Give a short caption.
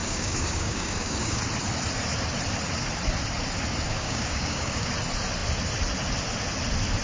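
Snowmelt water rushing through a breach in an earthen dam and spilling over low ledges, a steady, even rushing noise. The dam has given way and the lake water is draining out through the cut.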